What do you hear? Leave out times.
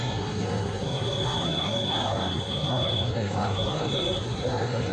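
Indistinct voices talking over a steady low hum.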